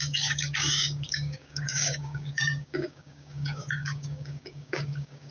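A person chewing a mouthful of parijoto fruit rujak: faint, irregular wet mouth clicks and smacks.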